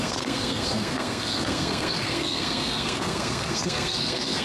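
Birds chirping repeatedly with short, high calls over a steady hiss of light rain. A single sharp tap sounds about three and a half seconds in.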